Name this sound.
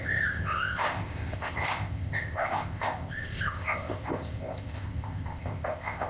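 puppy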